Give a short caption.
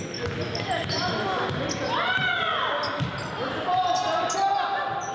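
Basketball game sounds in a large gym: the ball dribbled on the hardwood court, sneakers squeaking, and players and spectators shouting.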